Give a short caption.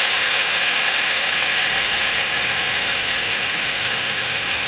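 Chipotle-marinated chicken sizzling in hot olive oil in a cast-iron skillet.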